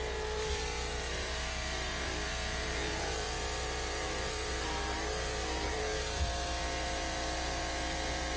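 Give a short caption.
Electric dog grooming clippers fitted with a #5 blade, running steadily with an even motor hum.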